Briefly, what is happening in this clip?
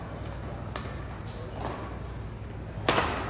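Badminton rally.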